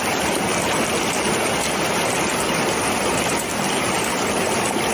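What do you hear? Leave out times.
Small rocky stream running over rocks close by: a steady wash of water noise.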